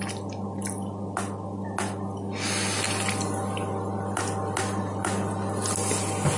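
Sharp single clicks of the small Connect button and power switch on a Bluetooth keyboard being pressed, five in all, three of them in quick succession about halfway through; the keyboard is meant to pair with the iPad but stays undetectable. A steady low hum runs underneath.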